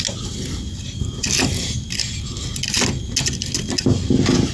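A stick of firewood being pushed by hand into a brick rocket stove's feed opening: scattered knocks, clicks and scrapes of wood against the perforated metal fuel shelf and the bricks.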